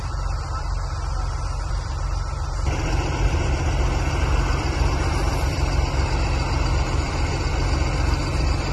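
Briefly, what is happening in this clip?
Diesel engine running steadily.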